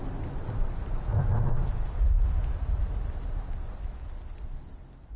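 Rain hiss with a low rumble of thunder that swells to its loudest about one and a half to two and a half seconds in, then dies away near the end.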